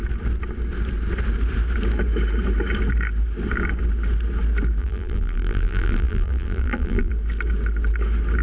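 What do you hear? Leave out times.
Strong wind buffeting the camera microphone aboard a Melges 24 sailboat in 30-plus-knot winds, a steady loud rumble with many small splashes of spray and waves hitting the hull and deck.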